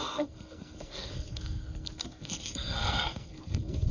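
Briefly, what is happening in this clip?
Irregular clicks, knocks and rattles of a fishing rod and reel being handled in a plastic kayak, over wind and water noise.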